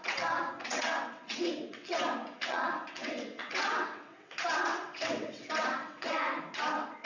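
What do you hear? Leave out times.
A group of young children clapping their hands together in a steady, quick rhythm while singing a rhyme in time with the claps.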